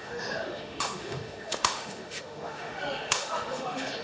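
Sepak takraw ball being kicked during a rally: several sharp smacks about a second apart, the loudest about two seconds in, with spectators talking underneath.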